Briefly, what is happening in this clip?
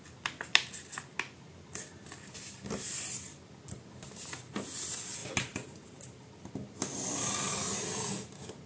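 A sheet of printer paper being folded by hand: rustling and sliding as it is lifted and laid over, with fingers pressing creases flat.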